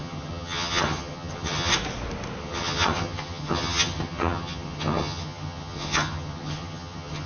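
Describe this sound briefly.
A miniature knife slicing a carrot on a tiny wooden cutting board.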